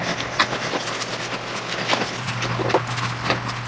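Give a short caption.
Paintbrush dabbing gel stain onto a wooden vase, giving irregular light taps and clicks.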